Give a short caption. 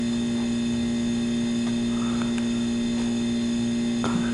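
Steady electrical hum with a few faint clicks.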